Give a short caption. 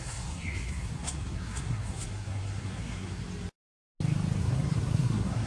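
Outdoor ambience.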